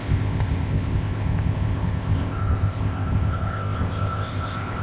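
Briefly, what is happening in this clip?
Steady outdoor traffic rumble, low and continuous.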